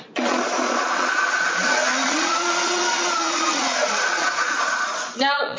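Vitamix high-speed blender starts about half a second in and runs for about five seconds, blending a thick avocado crema; its motor pitch rises and then falls again before it cuts off.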